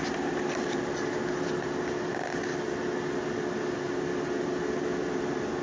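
Steady room hum with one constant tone, like a fan or appliance running. A few light clicks and, about two seconds in, a short rustle of yearbook pages being handled and turned.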